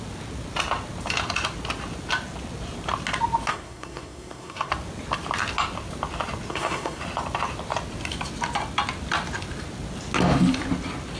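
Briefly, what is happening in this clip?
Irregular clicks and light knocks of plastic and metal parts being handled: the opened case, back cover and wiring of a disassembled twin-bell alarm clock.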